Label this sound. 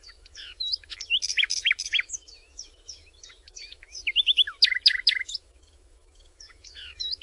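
bird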